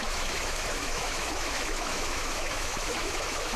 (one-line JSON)
{"title": "Pačkėnai, Lithuania, the river", "date": "2020-02-18 15:10:00", "description": "river Viesa. fallen trees form some kind of dam.", "latitude": "55.44", "longitude": "25.57", "altitude": "143", "timezone": "Europe/Vilnius"}